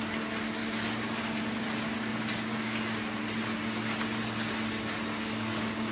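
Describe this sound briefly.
Steady machinery noise from a hydraulic waste-paper baling machine and its feed conveyor running.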